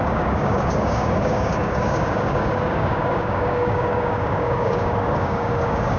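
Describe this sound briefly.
A steady low rumble of engine or traffic noise.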